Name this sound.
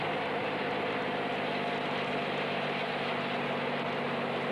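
helicopter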